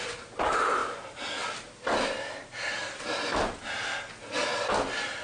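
Feet landing on a hard floor in side-to-side bounding jumps: four thuds about one and a half seconds apart, with hard breathing between them.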